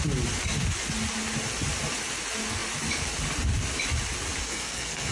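Beef steak sizzling steadily in a frying pan over a portable butane gas stove, with a few light clicks.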